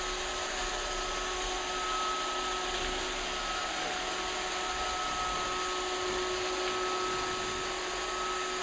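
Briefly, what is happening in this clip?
iRobot Roomba robot vacuum running: a steady whir of its motor and brushes with a constant whine.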